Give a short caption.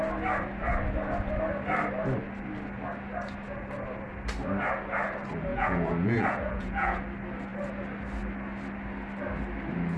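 Close-up eating sounds: wet chewing and smacking of a mouthful of dumpling and salt mackerel rundown, with a fork scraping and clicking on a plate, as many short sharp clicks. A few brief hums and whine-like mouth sounds come in, and a steady low hum runs underneath.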